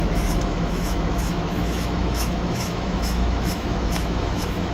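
Fingers rubbing and scratching over a Shure SM58 microphone's steel mesh grille as it is handled, a run of short light scrapes about two to three a second over a steady low background rumble.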